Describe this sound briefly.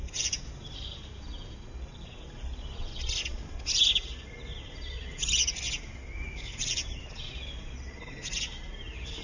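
House sparrows chirping.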